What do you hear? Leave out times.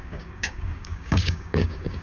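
Irregular sharp metallic clicks and knocks.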